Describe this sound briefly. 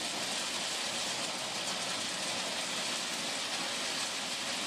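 Ballast hopper wagons rolling slowly past while discharging crushed-stone ballast onto the new track.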